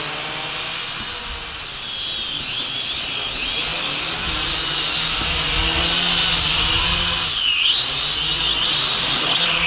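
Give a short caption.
Small toy quadcopter's electric motors and plastic propellers whirring in flight, the pitch rising and falling as the throttle changes.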